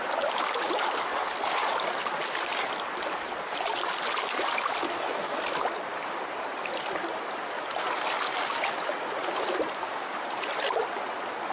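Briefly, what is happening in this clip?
Water sloshing and splashing in a black plastic gold pan as it is swirled and dipped in a shallow creek, surging and easing unevenly, over the trickle of the creek.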